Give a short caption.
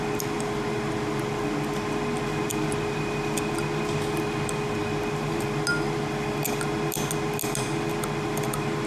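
Steel dental explorer tip probing a 3D-printed model tooth's simulated decay.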